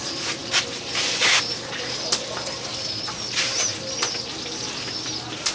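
Birds chirping in the background, with a few sharp clicks and one short scrape from a long knife scoring a slab of raw beef on a wooden chopping board.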